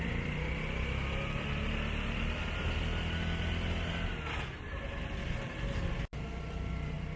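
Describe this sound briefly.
Motor vehicle engine heard from on board while riding.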